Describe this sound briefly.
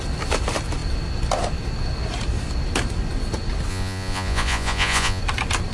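Typing on a laptop keyboard.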